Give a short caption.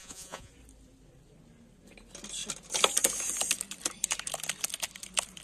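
Thick, sticky dried-fig jam being poured and scraped out of a pot into a wide aluminium tray.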